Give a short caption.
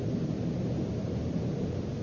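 Steady low rumbling drone with faint held tones in it: a dark ambient sound-design bed for an analog-horror emergency broadcast.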